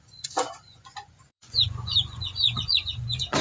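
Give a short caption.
Firewood being split by hand with a blade.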